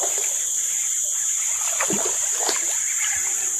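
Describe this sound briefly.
A hooked yellow baung catfish splashing and sloshing at the water's surface in scattered short bursts. Under it runs a steady high-pitched drone of forest insects.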